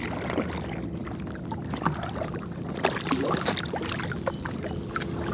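Double-bladed kayak paddle dipping into calm lake water as an inflatable kayak is paddled, with small irregular splashes and water trickling off the blades.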